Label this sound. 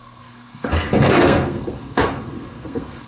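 sliding door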